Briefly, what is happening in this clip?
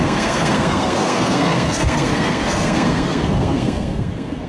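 A freight train of empty oil tank wagons, hauled by an EF65 electric locomotive, passing close by, its wheels clattering over the rail joints.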